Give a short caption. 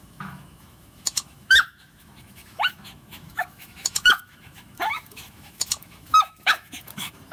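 Pug barking in short, sharp yaps at irregular intervals, each dropping in pitch, while it plays with a balloon, with a few sharp knocks mixed in.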